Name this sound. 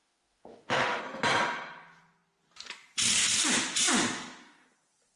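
impact wrench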